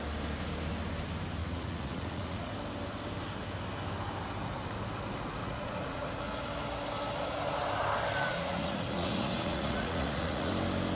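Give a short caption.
Miss GEICO 17 radio-controlled racing boat running across a pond, its small electric motor giving a steady whine. The pitch and loudness rise and fall as the boat speeds up, turns and passes.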